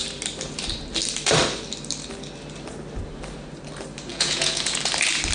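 Plastic Shopkins surprise egg being handled and worked open: small plastic clicks and taps, a sharp crack about one and a half seconds in, and a quick run of clicks near the end.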